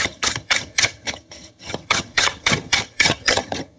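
Tarot cards being shuffled by hand: a quick, even string of sharp card snaps, about three or four a second, that stops near the end.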